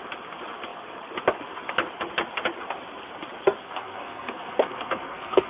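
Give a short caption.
Heavy rain falling: a steady hiss with irregular sharp ticks of drops striking hard surfaces close by.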